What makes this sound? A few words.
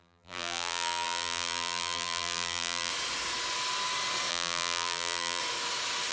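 belt sander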